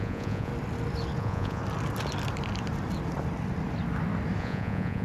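Steady wind and road rumble on a moving microphone, with faint short bird chirps about once a second and a brief rattle of clicks about two seconds in.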